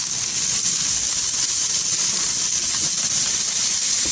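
Tuna steaks sizzling with a steady hiss on a hot volcanic stone plate over a charcoal grill, as ginger-and-honey vinegar is poured over them to deglaze.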